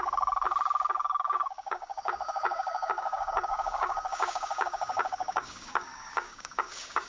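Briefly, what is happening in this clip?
Night chorus of pond frogs.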